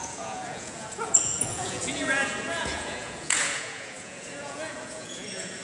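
Wrestling shoes squeaking briefly on the mat during a freestyle bout, with one sharp slap about three seconds in, against voices echoing in a large hall.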